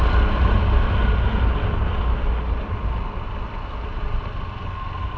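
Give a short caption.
Motorcycle running on the road, with a heavy low rumble and a wandering engine note.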